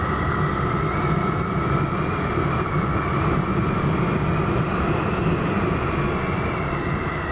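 Motorcycle engine running under way with wind and road noise, its pitch rising slowly as the bike speeds up and dropping near the end as it eases off.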